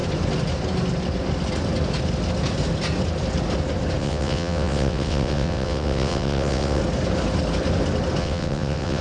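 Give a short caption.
Inside the cab of an LDE2100 (060-DA) diesel-electric locomotive under way: the Sulzer diesel engine runs steadily over wheel and track noise.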